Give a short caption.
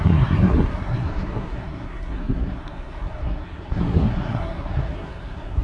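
Wind buffeting the microphone in an uneven low rumble that rises and falls.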